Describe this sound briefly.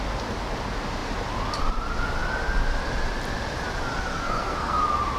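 A siren wailing slowly.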